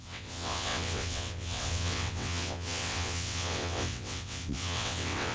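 A rag rubbing tung oil into a reclaimed American chestnut tabletop, a steady scuffing of cloth on wood over a low steady hum.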